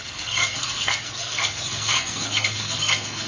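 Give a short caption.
Coffee beans tumbling and rattling inside a hand-turned slatted metal drum roaster, a steady repeating rattle as the drum rotates.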